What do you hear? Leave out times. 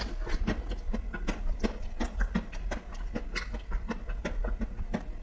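Close-miked wet mouth sounds of eating an ice cream bar.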